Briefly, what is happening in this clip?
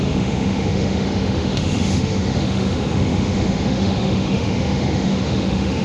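Steady hum of a running car heard from inside its cabin, with a low drone under an even hiss.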